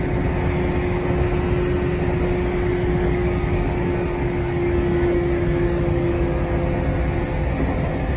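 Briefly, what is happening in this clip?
Cabin running noise of a JNR-era 455/413-series electric train at speed: a steady rumble with a steady hum.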